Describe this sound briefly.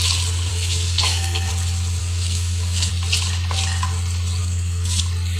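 Chicken pieces frying and sizzling in a metal pot as they are stirred with a wooden spatula, with scattered scrapes and knocks against the pot. A loud steady low hum runs underneath.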